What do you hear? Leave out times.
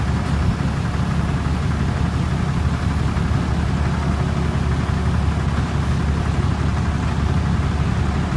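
A machine running steadily with a low rumble.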